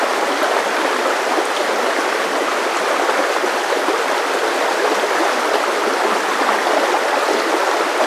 Vyžuonos, Lithuania, at abandoned watermill
River Dusyna at the remains of old watermill
Utenos rajono savivaldybė, Utenos apskritis, Lietuva